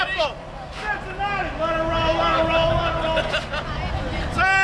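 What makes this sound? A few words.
horn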